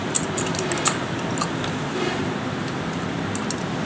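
Light metallic clicks and taps from a motorcycle carburetor being taken apart by hand with a screwdriver, a cluster in the first second and a half and a few more near the end, over steady background noise.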